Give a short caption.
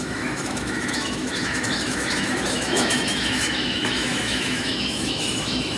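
Birds chirping faintly in the background over a quiet steady room noise.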